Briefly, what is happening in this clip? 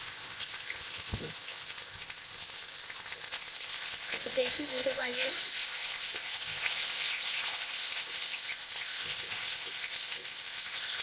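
Battered prawn pakoras deep-frying in hot oil in a pan: a steady, dense crackling sizzle that grows a little louder later as more pieces go into the oil.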